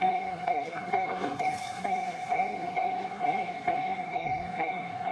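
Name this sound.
crossing bell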